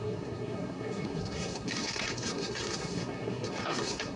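Rustling and handling of a paper sheet, in short bursts about one and a half, two and a half and three and a half seconds in, over a steady low hum.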